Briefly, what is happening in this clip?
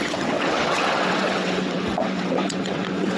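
Wind and water noise around a small open boat, with a steady low hum and a few faint clicks and knocks from handling a spinning rod and reel.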